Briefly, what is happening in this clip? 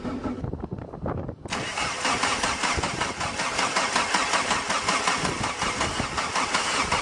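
Starter cranking a cold 1.6 turbo diesel VW (Jetta) engine after glow-plug preheat.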